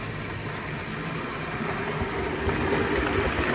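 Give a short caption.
Märklin H0 model train, a BR 78 steam tank locomotive hauling freight wagons, running on metal track.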